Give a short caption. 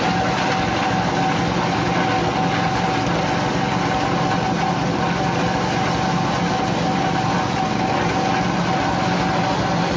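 Small petrol engine driving a coconut-husk shredding machine, running steadily as it grinds husks into coir fibre, with a steady whine over the engine's drone.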